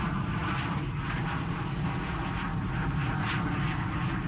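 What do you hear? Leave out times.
Avro Vulcan B.2's four Rolls-Royce Olympus turbojets roaring as the delta-wing bomber banks past.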